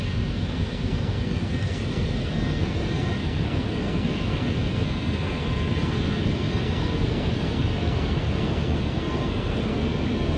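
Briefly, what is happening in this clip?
Drive-through car wash machinery working over the car, heard from inside the closed cabin: a steady low rumble of cloth wash strips and water over the body, with a faint steady whine.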